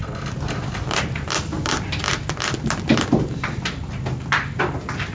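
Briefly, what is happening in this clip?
Sleeved trading cards being handled and put down on rubber playmats.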